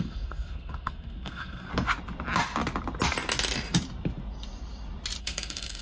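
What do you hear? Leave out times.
White plastic shell of a HIFU handpiece being handled and taken apart by hand: irregular clicks and taps of hard plastic parts.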